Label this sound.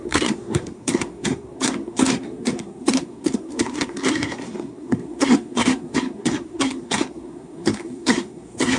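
hive tool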